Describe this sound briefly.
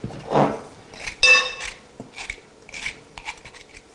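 Small metal tartlet tins being handled and set down on a wooden worktop while pastry is pressed into them: scattered light knocks, taps and rubbing.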